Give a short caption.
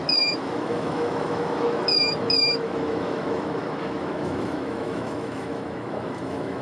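Steady car-cabin road and engine noise at highway speed, broken by the blind-spot detection buzzer.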